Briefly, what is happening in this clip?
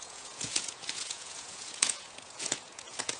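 Footsteps of a person and a small dog on dry fallen leaves and dead twigs: rustling and crunching, with sharp twig cracks at irregular moments.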